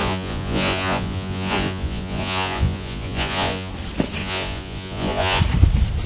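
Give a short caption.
Gloved hands kneading raw çiğ köfte mixture (bulgur, tomato paste and spices) in a steel bowl.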